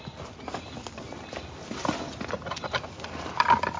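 Irregular knocks, taps and scuffs of a large mulga snake (king brown) being handled on a pinning pad: the clear pinning rod is pushed about and knocks as the strong snake struggles against the restraint.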